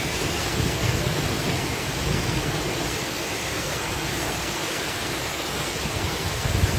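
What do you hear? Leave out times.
Heavy thunderstorm rain falling steadily.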